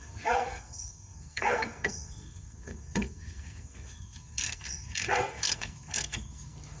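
Scattered metallic clicks and clinks of a hand wrench working on a drum brake's wheel cylinder and brake-line fitting, with a cluster of quick clicks in the second half.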